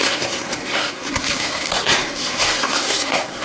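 A Bluetooth speaker being handled and slid out of its padded fabric carrying case: soft rustling and scraping with scattered clicks and knocks, the sharpest two close together about one and a half seconds in.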